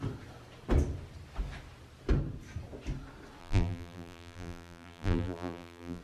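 Slow, heavy footsteps: four loud thuds about a second and a half apart, with softer knocks between them.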